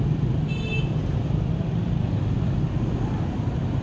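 Steady low rumble of street traffic, with a short high-pitched beep about half a second in.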